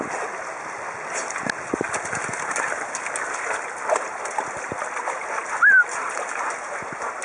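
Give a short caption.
Labrador wading and splashing in a shallow stream over steady running water.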